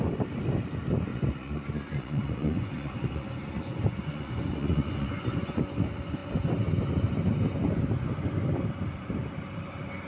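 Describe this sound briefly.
Hydraulic excavator's diesel engine running under load with a steady whine as it lifts concrete sheet piles on a sling.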